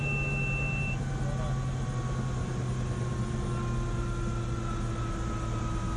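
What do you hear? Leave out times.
Helicopter engine and rotor noise heard inside the cabin: a steady loud drone with a strong low hum and a few faint tones that slowly fall in pitch.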